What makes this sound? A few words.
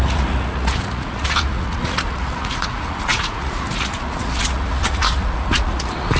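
footsteps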